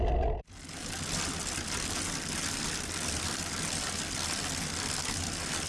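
Traffic and road noise fades out within the first second. After a brief break, a steady, fine, hissing rattle follows.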